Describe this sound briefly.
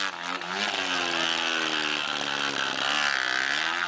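Dirt bike engines revving hard and unevenly, the pitch rising and falling with the throttle as the bikes push through a muddy river, with water splashing.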